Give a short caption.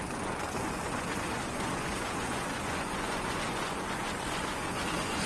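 Steady engine and road noise of a moving motorbike, with wind on the microphone.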